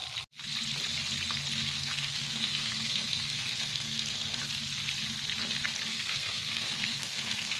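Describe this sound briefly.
Breaded shrimp deep-frying in hot oil in a wok: a loud, steady sizzle with a low hum under it, as the shrimp turn crisp and golden brown.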